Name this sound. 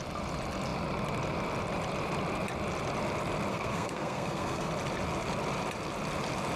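camp stove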